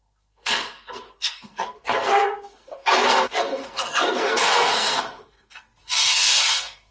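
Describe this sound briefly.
A few light clicks of a spanner on a rusty bolt.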